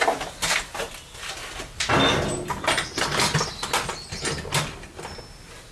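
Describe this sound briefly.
Drill bits and tools being handled on a workbench.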